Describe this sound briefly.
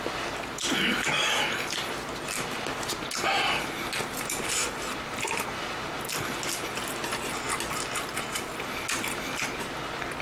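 Close-miked eating sounds: chewing and slurping, with many sharp clicks of chopsticks and a spoon against the dishes.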